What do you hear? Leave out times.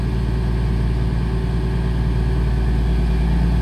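Class 222 Meridian diesel-electric multiple unit, with an underfloor Cummins QSK19 diesel engine under each car, idling steadily.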